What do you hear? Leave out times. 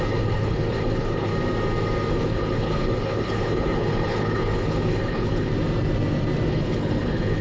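Volvo L60H wheel loader's diesel engine running steadily under load while it pushes a V-plow through snow drifts, heard from inside the cab. There is a faint steady whine above the low engine drone.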